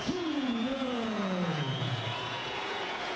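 Arena crowd cheering and applauding the announced winner, under a man's long drawn-out call whose pitch falls steadily over about two seconds.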